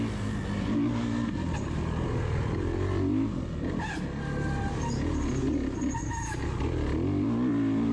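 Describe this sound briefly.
Off-road racing engines revving hard and easing off again and again, their pitch rising and falling over and over.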